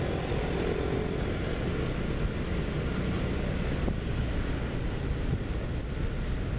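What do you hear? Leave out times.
Steady riding noise from a motorbike travelling along a street: a continuous low rumble of engine, tyres and wind on the microphone, with passing traffic.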